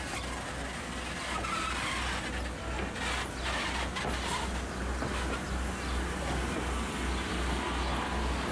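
Railroad passenger coaches rolling slowly past at close range, their wheels rumbling on the rails. There is a steady low pulse about three times a second and a few sharp clicks partway through.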